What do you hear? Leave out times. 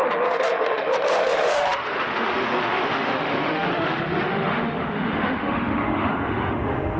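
Twin General Electric J79 turbojets of an F-4EJ Phantom II roaring as the jet flies overhead.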